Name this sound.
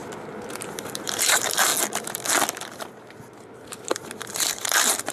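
foil wrapper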